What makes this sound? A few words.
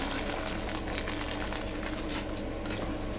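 card handling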